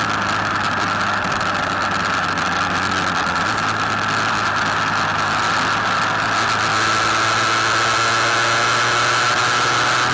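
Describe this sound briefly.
Motorcycle engine running steadily on the road, heard from the bike itself with steady wind rush over the microphone.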